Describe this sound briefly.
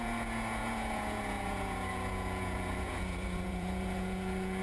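Porsche 997 GT3 RS's naturally aspirated flat-six, heard at the X-Ost exhaust tips, pulling up through the revs.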